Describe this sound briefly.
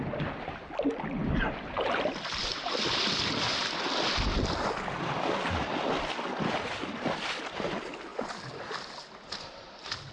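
Water sloshing and splashing as people wade or swim through a canyon pool, with many small irregular splashes over a steady rush of water.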